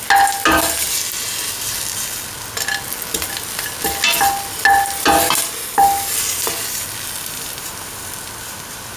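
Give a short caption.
Broken cardamom pods sizzling as they fry in hot ghee in a stainless steel pan. A spatula stirs them, scraping and clinking against the metal pan.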